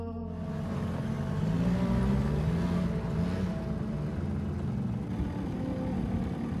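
Motor vehicle engine running and revving, its pitch rising and falling several times over a dense rushing noise.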